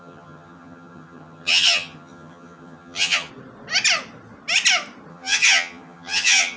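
Alexandrine parakeet calling: six short, harsh, loud calls, the first about one and a half seconds in and the rest in a run roughly a second apart, each one falling in pitch.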